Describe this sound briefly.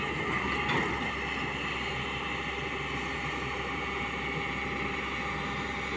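Hyundai 245LR long-reach excavator working, its engine and hydraulics giving a steady drone with several whining tones.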